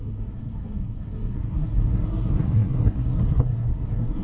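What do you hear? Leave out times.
Cruiser motorcycle's engine running steadily at riding speed, with wind noise on the microphone.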